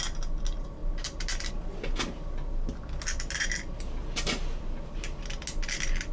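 Small metal screws clicking and clinking against a carbon-fibre drone frame plate as they are handled and set into its holes, in irregular scattered taps.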